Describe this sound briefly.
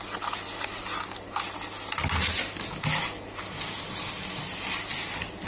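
Gloved hands handling a small plastic toy train engine: scattered light clicks, taps and scrapes of plastic.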